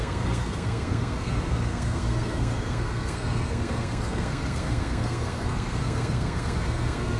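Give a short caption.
Inside a Metro-North M3A electric multiple-unit railcar under way: a steady low rumble of the moving train, with a few faint clicks.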